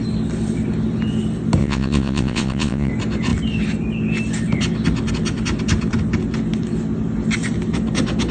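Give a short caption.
Scratch-off lottery ticket being scratched with the edge of a metal challenge coin: a faint, quick run of scraping strokes as the coating is rubbed off the number spots.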